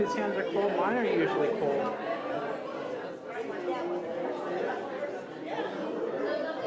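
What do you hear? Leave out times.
Many people talking at once as a congregation mingles and greets one another, a steady babble of overlapping voices in a large hall.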